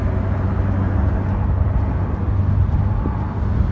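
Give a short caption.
Steady rumbling wind and road noise on the microphone of a phone filming from a moving bicycle.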